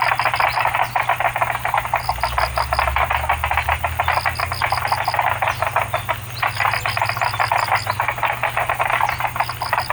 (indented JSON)
{
  "title": "草楠濕地農場, 桃米里, Puli Township - Frogs chirping",
  "date": "2016-04-25 16:07:00",
  "description": "Frogs chirping, Bird sounds\nZoom H2n MS+XY",
  "latitude": "23.95",
  "longitude": "120.92",
  "altitude": "592",
  "timezone": "Asia/Taipei"
}